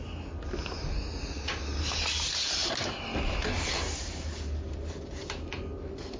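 Steel tape measure in use: the blade rattles as it slides along the case, in a rush that builds to about two and a half seconds in and ends in a sharp click, with smaller clicks and taps around it.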